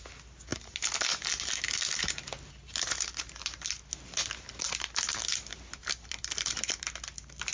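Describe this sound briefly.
Wrapper of a Panini Excalibur basketball trading card pack being torn open and crinkled by hand.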